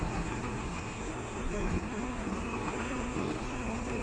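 Steady street traffic noise on a busy town street, with vehicle engines running close by.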